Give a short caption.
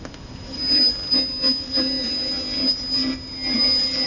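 Homemade transistor shortwave receiver's speaker output as it is tuned between broadcast stations.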